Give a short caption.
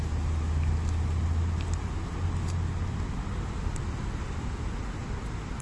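A nearby motor vehicle's engine running with a steady low hum over road noise.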